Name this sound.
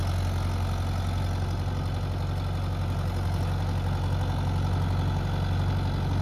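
tractor engine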